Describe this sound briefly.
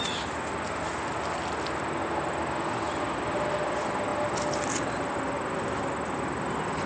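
Insects trilling steadily and high over a steady hiss of distant traffic, with a few faint clicks.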